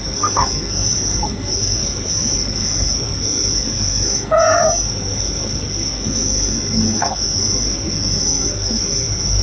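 Crickets chirping steadily, about two chirps a second. One short meow comes from the cat about halfway through, with fainter brief chirps before and after.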